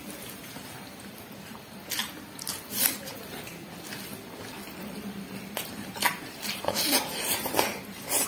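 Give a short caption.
Chewing and biting sounds of a person eating spicy pork and intestine, with scattered sharp smacks and clicks.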